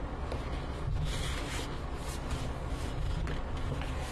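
Sheets of 12-by-12 designer series paper being handled and shuffled: soft rustling, with a few light clicks.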